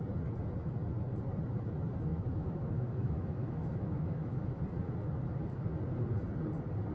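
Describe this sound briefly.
Steady low rumble of road and tyre noise heard inside a car's cabin while driving at freeway speed.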